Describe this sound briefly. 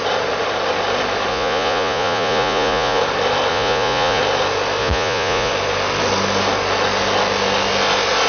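Bench grinder with a buffing wheel running steadily while a rusty steel bayonet blade is pressed against the wheel.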